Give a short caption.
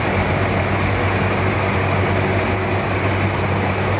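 Rice combine harvester running steadily while cutting and threshing the crop: a constant engine drone with a low hum under the machinery noise.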